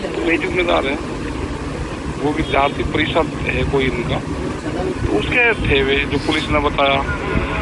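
Indistinct voices of people talking in a crowd, heard over a steady low outdoor rumble.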